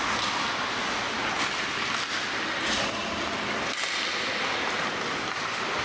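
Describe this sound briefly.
Ice hockey play in an arena: a steady rush and scrape of skate blades on the ice, broken by a few sharp clacks of sticks or puck.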